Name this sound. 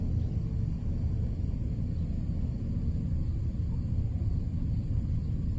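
ambient noise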